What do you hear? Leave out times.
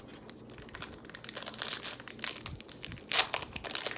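Pokémon card pack packaging crinkling and tearing as a pack is opened by hand.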